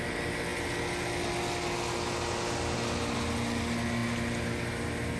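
A steady engine drone with a low rumble, swelling slightly in the middle.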